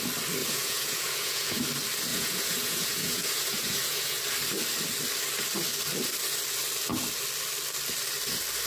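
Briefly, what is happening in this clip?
Rice and shredded zucchini sizzling in hot oil in a Cookeo electric pressure cooker's pot, stirred and scraped around with a wooden spoon while the rice toasts.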